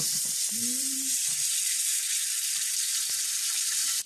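Butter sizzling steadily in a hot frying pan.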